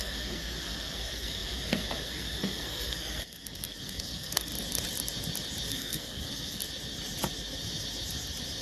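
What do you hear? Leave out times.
Steady chirring of insects in the background.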